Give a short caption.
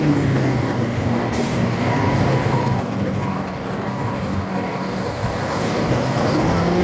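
Diesel engine of a wheel loader running and revving, its pitch rising and falling several times.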